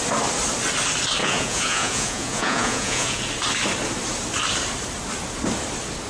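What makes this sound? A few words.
footsteps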